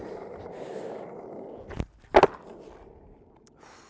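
Skateboard wheels rolling on smooth concrete, then a sharp pop of the tail about two seconds in and a louder clack of the board landing a moment later. The rolling then fades away.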